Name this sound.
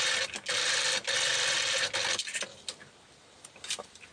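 sewing machine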